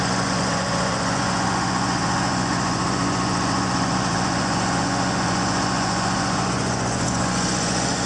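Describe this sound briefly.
John Deere 4045DF150 four-cylinder 4.5-litre diesel genset engine, just started and running.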